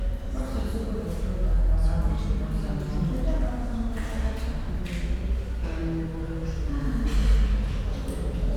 Ospedale Maggiore, Piazza dell'Ospitale, Trieste, Italy - waiting room
hospital, waiting room
(SD702, DPA4060)